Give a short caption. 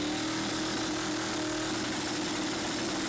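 Twin-turbo big-block Hemi Camaro drag car and a nitrous Firebird launching side by side and running at full throttle. The pitch climbs sharply at the launch and holds.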